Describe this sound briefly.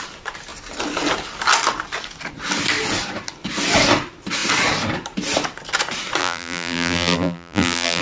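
A diamond-painting canvas's protective cover sheet being handled, rubbing and rustling against the canvas as it is lifted and smoothed back down by hand, in a string of irregular strokes.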